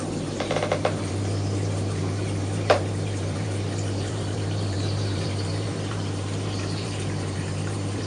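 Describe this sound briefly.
Aquarium pump humming steadily with water bubbling in the tank.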